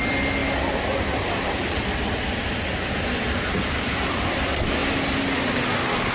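Car engine running with the AC system on, a steady hum and noise. A single sharp click comes about five seconds in.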